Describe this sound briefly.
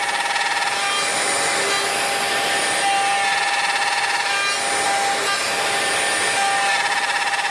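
Bosch GOF 1250 CE router running at speed in a box-joint jig, its bit cutting finger joints in a wooden board: a steady high whine.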